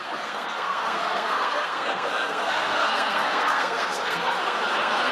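Studio audience laughing, a dense wash of laughter that builds over the first second or so and then holds steady.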